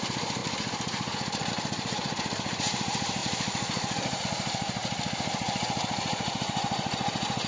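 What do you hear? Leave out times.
Small engine of a power rice thresher running steadily at a fast, even firing rhythm.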